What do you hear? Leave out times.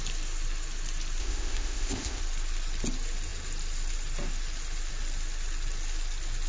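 Chopped greens sizzling steadily in a nonstick frying pan, with a few short knocks and scrapes of a wooden spoon against the pan.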